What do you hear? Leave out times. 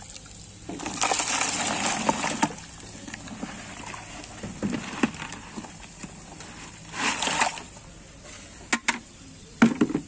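Wet clay waste and water poured from a bucket into a large metal basin of water, in several splashing pours with a few short knocks between them.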